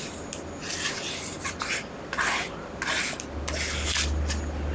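Soft scratchy rubbing strokes with a few light ticks: the nozzle of an Elmer's school glue bottle dragged across a paper page as glue is laid down, with the paper rustling.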